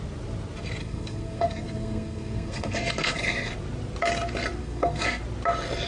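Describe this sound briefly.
A spatula scraping cooked ground meat out of a frying pan into a glass bowl, with about seven sharp taps of the pan or spatula against the rim.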